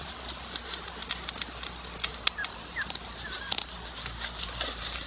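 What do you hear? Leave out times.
Dry leaves and twigs rustling and crackling as brush is trampled through and leafy branches are broken and handled, a steady run of short, sharp ticks.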